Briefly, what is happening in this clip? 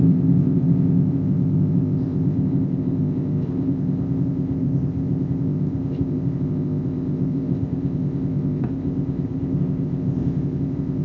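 Steady low rumble inside a jet airliner's cabin during its descent: engine and airflow noise heard from a window seat over the wing.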